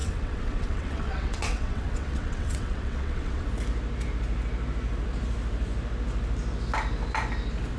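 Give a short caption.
Light clicks and taps of plastic card holders and trading cards handled on a table.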